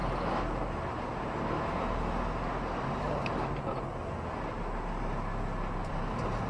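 Truck engine running low and steady, heard inside the cab while the truck creeps along in slow traffic, with faint road noise.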